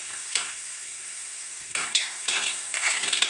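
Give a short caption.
Crabs and mussels sizzling in a hot wok while being stirred. A steady hiss of frying runs under the scrape and clatter of the shells against the pan: a few separate knocks.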